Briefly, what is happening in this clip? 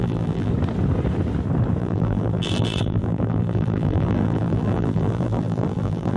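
Steady wind and road noise on a moving motorcycle in traffic.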